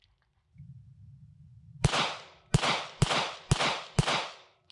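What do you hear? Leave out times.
Staccato P 2011 9mm pistol fired in rapid strings.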